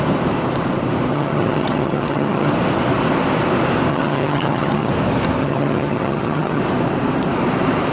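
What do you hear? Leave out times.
Steady rumble of a vehicle driving slowly, an even noise of road and engine with no break, and a few faint clicks scattered through it.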